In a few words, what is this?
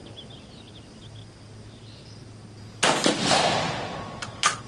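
rifle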